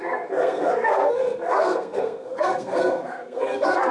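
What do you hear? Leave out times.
Kenneled shelter dogs barking and yelping, many at once and without a break.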